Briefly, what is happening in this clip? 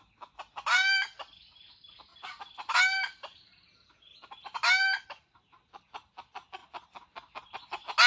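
Red junglefowl (wild chicken) calling.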